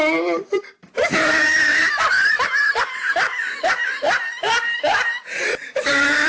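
A person laughing hard in a high, shrill voice: a wavering squeal at first, then a long run of short 'ha' bursts about three a second.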